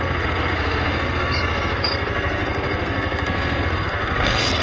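Single-cylinder 652 cc four-stroke engine of a BMW F650 GS motorcycle running at low revs with steady, even pulses as the bike rolls slowly.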